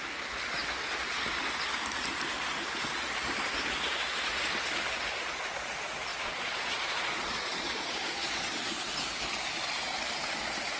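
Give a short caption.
Small garden waterfall spilling over a stone wall into a pond: a steady sound of splashing, falling water.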